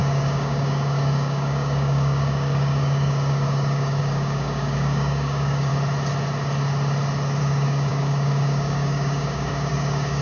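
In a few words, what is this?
truck engine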